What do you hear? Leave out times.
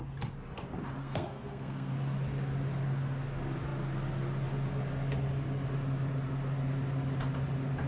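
Walk-in cooler refrigeration system running with a steady hum while it pulls the box temperature down after a new expansion valve and refrigerant charge.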